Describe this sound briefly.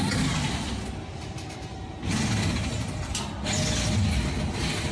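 Construction-site noise.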